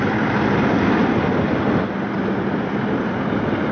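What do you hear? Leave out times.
Peterbilt semi truck's diesel engine running with a steady low drone as the tractor and its loaded flatbed trailer drive slowly past and pull away.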